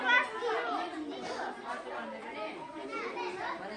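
A crowd of young children chattering, many voices talking over one another, with one voice louder just at the start.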